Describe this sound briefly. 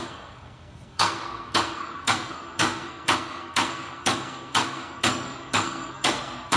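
Hammer striking the steel cap of a Milwaukee steel-cap screwdriver.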